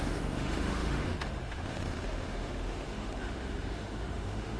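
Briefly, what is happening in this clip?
Motorcycle engines.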